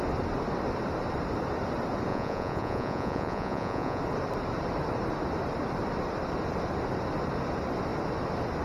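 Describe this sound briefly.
River water pouring over a weir and churning below it, running high: a steady, unbroken roar with its weight in the low and middle range.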